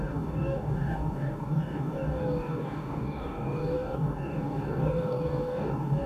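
Inside a glider's cockpit: a steady rush of airflow noise with the variometer's audio tone over it, short evenly spaced beeps at first, then from about two seconds in two longer tones that each dip and rise again in pitch.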